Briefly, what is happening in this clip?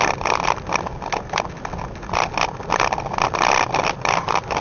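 Wind rushing over the microphone of a camera mounted on a moving road bike.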